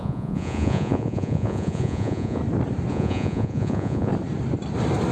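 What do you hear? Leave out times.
Heavy trucks driving onto a ferry: diesel engine running and the rattling clatter of the wheels crossing the steel loading ramp plates.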